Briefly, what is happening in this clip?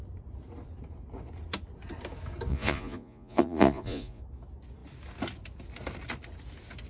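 Scattered clicks, taps and rattles of hands working parts and tools in a car's engine bay, over a steady low hum.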